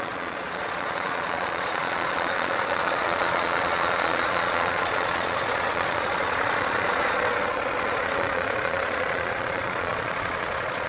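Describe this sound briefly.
Heavy truck hauling an oversize load on a multi-axle low-loader trailer drives past.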